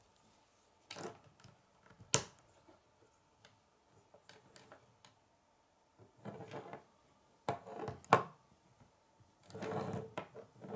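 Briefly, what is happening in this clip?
Plastic K'nex rods and connectors being pressed and snapped together and handled.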